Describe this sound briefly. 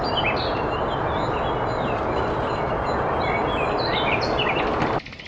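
Wild birds chirping and calling in short, scattered notes over a steady background hum of outdoor noise.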